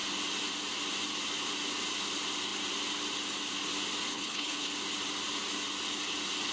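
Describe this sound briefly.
Cafemasy hot-air coffee roaster running mid-roast: its fan blows a steady whir with a constant hum underneath as the beans swirl in the glass roasting chamber.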